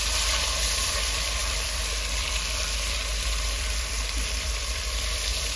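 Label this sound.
deep frying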